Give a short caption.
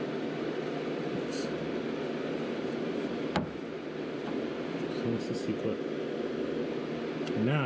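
Steady mechanical hum of running machinery.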